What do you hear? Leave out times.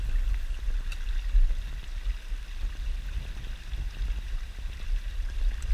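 Small rocky river running over stones and little cascades, a steady rush of water, under an uneven low rumble on the microphone.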